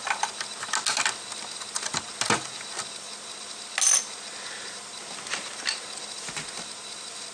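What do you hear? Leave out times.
Hard plastic LEGO plates and bricks clicking and clacking as they are handled, set down and pressed together.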